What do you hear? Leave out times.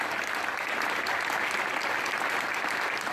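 A hush.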